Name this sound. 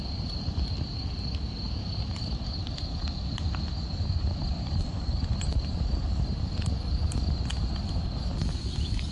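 insects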